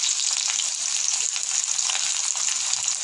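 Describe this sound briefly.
Chopped onions frying in hot oil with mustard seeds in a metal pan.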